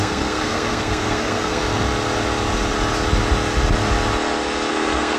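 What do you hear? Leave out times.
Predator 2000 inverter generator's single-cylinder four-stroke engine running steadily at full speed with eco mode switched off, heard from about 23 feet away.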